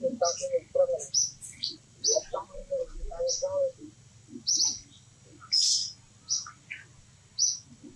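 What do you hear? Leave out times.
Forest birds chirping.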